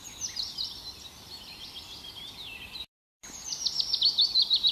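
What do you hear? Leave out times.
Forest ambience of many small birds singing and chirping together over a faint steady hiss.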